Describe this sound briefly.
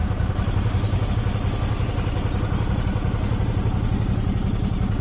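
Motorcycle engine idling steadily with an even, rapid pulse while the bike rolls slowly.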